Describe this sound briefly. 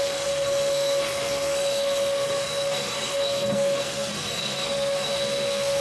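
Vacuum running with a steady whine, its hose sucking leftover yellow jackets and scraps of paper nest off the bottom of a plastic bin, with a few brief knocks as debris is pulled in.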